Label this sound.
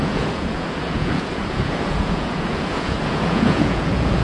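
ocean waves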